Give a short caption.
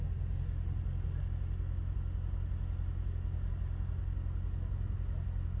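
Chevrolet C7 Corvette's 6.2-litre LT1 V8 running at a steady idle, heard from inside the cabin as a low, even rumble.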